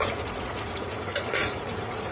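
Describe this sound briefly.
Steel spatula stirring mutton and masala frying in oil in an aluminium pressure cooker, scraping and clinking against the pot over a soft sizzle. There are several sharp clinks.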